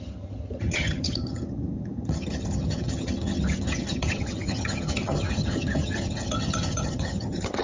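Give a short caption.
Dry baking prep by hand: a plastic packet of chocolate cake mix crinkling and clicking as it is handled, the powder poured into a ceramic bowl.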